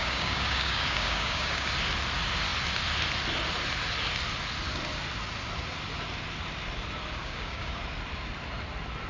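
HO-scale model train rolling past on its track: the model EMD GT26CW diesel locomotive and its passenger coaches, a steady rushing noise of small wheels running on the rails that slowly fades as the train moves away.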